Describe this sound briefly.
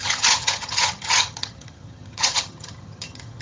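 Plastic 3x3 Rubik's cube (Type C DIY) being turned fast in a timed speedsolve: rapid clattering clicks of the layers in bursts, broken by short pauses.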